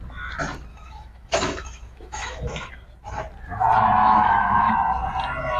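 Murrah buffalo lowing: one long, loud call of about three seconds, beginning about four seconds in.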